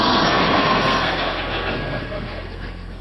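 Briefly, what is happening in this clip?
Stand-up comedy audience laughing.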